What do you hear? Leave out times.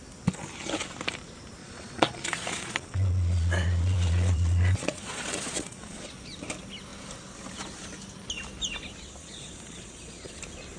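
Scattered clinks and knocks of metal cookware and utensils, with a few short bird chirps.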